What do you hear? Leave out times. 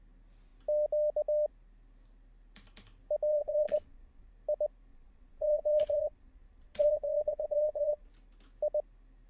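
Morse code practice audio: a single steady mid-pitched tone keyed into dots and dashes, each letter sent at 20 words per minute with long gaps between letters (Farnsworth spacing). Computer keyboard keys click in between as the letters are typed in.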